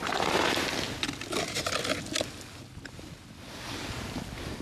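Boots crunching on snow and ice, with clothing rustling, for about the first two and a half seconds as someone reaches a tip-up hole and kneels, then it drops to a faint hiss.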